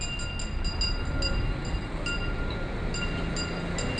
Walking through the old neighborhoods, Market, Fair, The crowd gathered on the street, Voice chat, Traffic Sound, Binaural recording, Zoom H6+ Soundman OKM II
Shanghai, China, 3 December 2013